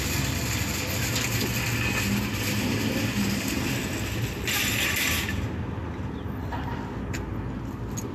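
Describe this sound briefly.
Car interior noise: a steady low engine hum heard from inside the cabin.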